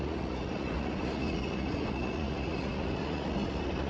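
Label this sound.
subway train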